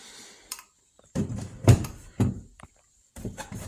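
Handling noise: a series of dull knocks and clunks as spray guns are put down and picked up, with rubbing on the phone's microphone.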